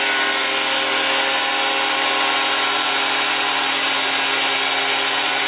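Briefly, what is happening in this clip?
Güde GADH 200 combined jointer/thickness planer running, its 1250 W motor driving a two-knife cutterhead at a steady, loud whine.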